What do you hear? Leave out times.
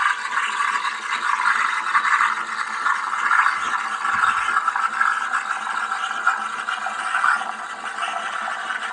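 De'Longhi La Specialista's steam wand hissing steadily in a stainless pitcher of cream, with small crackles as it froths the cream into foam.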